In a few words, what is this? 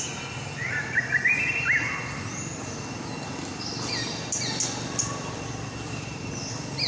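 bird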